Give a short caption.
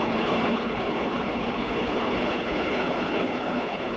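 DB class 147 electric locomotive hauling double-deck coaches, pulling into an underground platform, with several steady high-pitched squealing tones over the rumble of the wheels as it slows.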